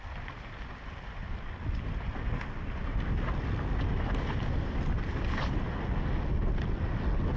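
Wind buffeting a helmet-mounted action camera's microphone on a mountain-bike descent, a low rumble that grows louder about two seconds in as speed builds. Scattered sharp clicks from the bike jolting over the dirt trail.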